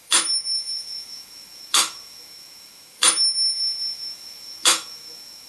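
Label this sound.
metronome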